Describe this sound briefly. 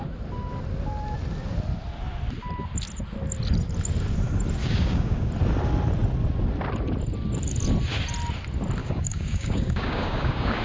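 Wind rushing over the microphone in paraglider flight.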